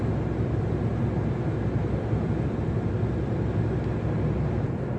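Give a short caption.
Truck engine and road noise heard from inside the cab at steady motorway speed: a continuous low drone.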